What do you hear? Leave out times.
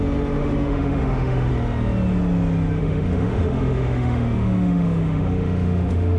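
LS V8 race engine in a 1983 Toyota Celica, heard from inside the car, running hard on track.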